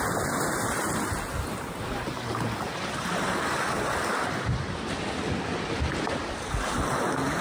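Sea waves washing onto a shelly beach in surges every few seconds, with wind rushing over the microphone. A few sharp clicks come near the end.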